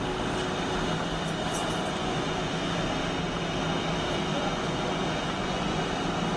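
Vintage SMEE subway cars running through a tunnel, heard from the rear of the train: a loud, steady rumble of steel wheels on rail with a motor hum, and a few faint high clicks about one and a half seconds in.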